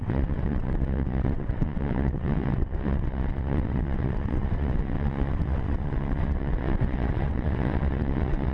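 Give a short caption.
Wind noise from fast downhill riding buffets the microphone in a steady, loud low rumble.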